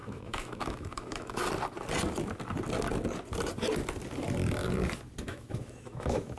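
Corrugated cardboard rubbing and scraping as the locking tab of a cardboard box is worked loose, with sharper snaps of the card near the end.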